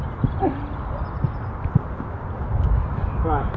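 Outdoor background rumble with a few light knocks spread through it, and a brief voice near the end.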